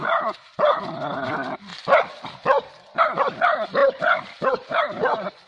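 Dogs barking and yelping in a rapid, near-continuous string of calls with only brief breaks, set on a wild cat they have caught.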